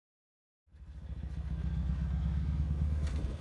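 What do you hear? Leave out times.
Sidecar motorcycle's engine running steadily while riding, with wind rushing over the microphone.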